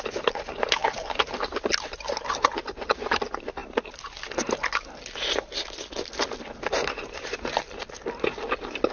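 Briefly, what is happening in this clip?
Close-miked mouth sounds of a person biting into and chewing whole chicken: a dense run of crackles and wet clicks.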